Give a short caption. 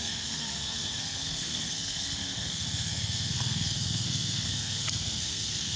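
Steady insect chorus, a high, even shrill that holds throughout.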